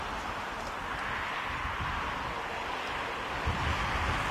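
Storm-force wind buffeting the microphone in irregular low rumbling gusts, strongest about three and a half seconds in, over a steady rushing noise.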